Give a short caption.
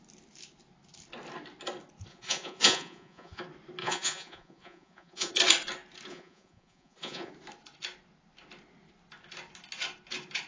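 Small metal hardware, bolts, nuts and washers, clinking and tapping against metal parts as a handle is bolted onto its mounting plate by hand. The clicks come irregularly in clusters with short pauses, some with a faint metallic ring.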